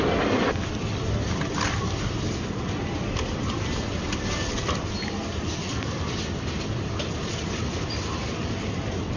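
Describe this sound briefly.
Supermarket ambience: a steady low hum and rumble, with a couple of sharp clicks and some rustling as produce is handled and dropped into a plastic shopping basket.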